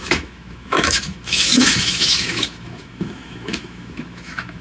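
Handling noise as a photograph is picked up off a wooden floor: a few light knocks, then a scraping rustle lasting about a second from about one and a half seconds in, then faint ticks.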